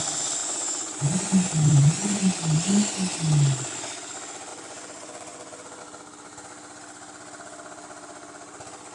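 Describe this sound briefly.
Handheld electric concrete vibrator motor revved in bursts.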